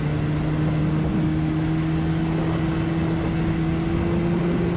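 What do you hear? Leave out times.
20 hp Evinrude outboard motor running hard, pushing a 12 ft hydroplane at planing speed, with wind and water rushing.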